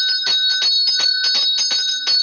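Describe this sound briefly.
A puja bell rung rapidly and without letup, as for the lamp offering (arati), its bright ringing tones held over a quick run of strokes.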